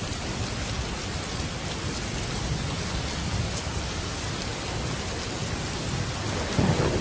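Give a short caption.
Steady rain with rolls of thunder over it.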